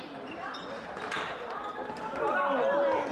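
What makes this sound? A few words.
floorball game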